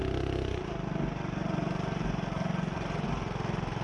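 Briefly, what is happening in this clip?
Mini bike's small engine running steadily while riding on a sandy trail.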